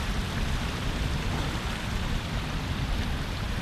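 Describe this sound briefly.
Steady rushing of water from a river cascade: an even, unbroken noise with a strong low rumble.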